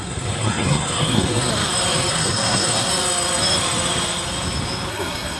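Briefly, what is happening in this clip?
DJI Phantom quadcopter in flight, its four electric motors and propellers giving a steady whirring whine whose pitch wavers as it holds its hover, over a low wind rumble on the microphone.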